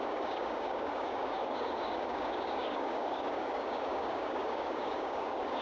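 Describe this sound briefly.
Nature ambience: a steady rushing of running water, with faint short bird chirps scattered through it.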